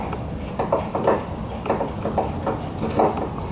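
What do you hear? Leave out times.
Hand screwdriver turning out a tail light mounting screw.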